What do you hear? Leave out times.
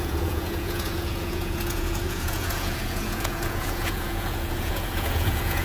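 Model steam locomotive running steadily round a small loop of track, its motor and wheels heard over a steady low rumble.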